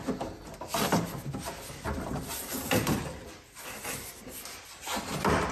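SOUL stainless bypass exhaust pipe being worked and slid into its slip-fit joint: irregular metal rubbing and scraping, with a sharp clank about five seconds in.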